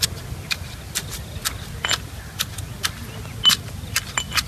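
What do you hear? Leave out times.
Wooden pestle pounding mahogany seeds in a small clay mortar.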